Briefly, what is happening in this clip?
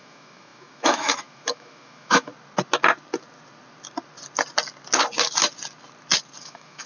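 Clear plastic shrink wrap crinkling and tearing by hand as a sealed trading-card box is unwrapped. It comes in irregular crackly bursts.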